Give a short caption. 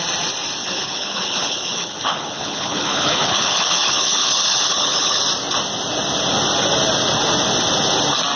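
Robotic MIG welding arcs crackling and hissing on a car chassis line, with steady factory machine noise behind.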